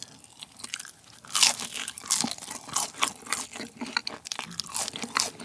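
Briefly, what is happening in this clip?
Close-miked eating of a fried Chicken McNugget.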